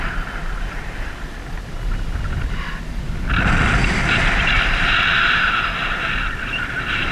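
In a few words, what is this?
variometer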